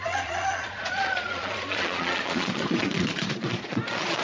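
A rooster crows once in the first second or so. Then comes a stretch of crunching and scraping on gravelly soil around a loaded wheelbarrow.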